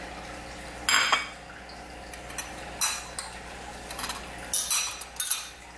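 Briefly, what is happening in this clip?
Kitchenware clinking: about ten light, irregular taps and clinks of a utensil and dish as powdered milk is tipped and tapped into a blender jar.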